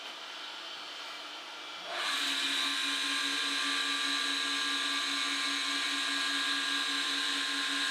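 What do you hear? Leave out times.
Surface grinder running.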